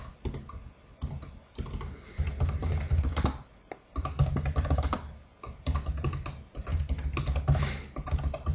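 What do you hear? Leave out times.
Typing on a computer keyboard: quick runs of keystroke clicks with a low thud under them, broken by short pauses.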